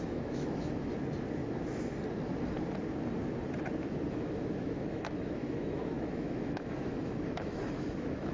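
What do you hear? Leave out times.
SEPTA Market-Frankford Line elevated train running at speed, heard from inside the car: a steady, loud rumble of wheels and motors, with a few sharp clicks from the rails.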